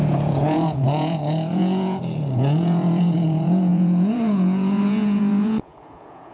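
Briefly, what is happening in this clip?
Rally car engines at full throttle in two clips. The first car closes in and runs past with a steady high engine note.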